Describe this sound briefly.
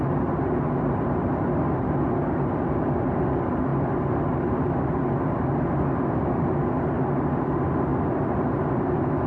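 Steady cabin noise inside a Boeing 737 MAX 8 airliner in flight: the even, low roar of its CFM LEAP-1B turbofan engines and the air rushing past the fuselage, with a faint steady hum.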